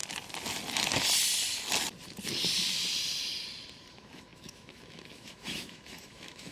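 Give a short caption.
Stiff canvas cloth rustling and flapping as it is shaken out and spread over dry fallen leaves, with the leaves crunching under boots and knees. It comes in uneven bursts with quieter pauses between.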